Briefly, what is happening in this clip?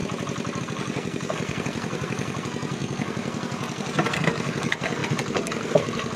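A small engine running steadily at a constant speed.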